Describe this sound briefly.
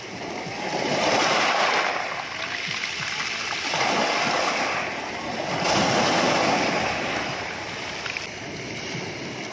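Small sea waves breaking and washing over a pebble beach.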